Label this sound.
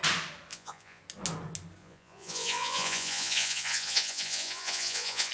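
frying oil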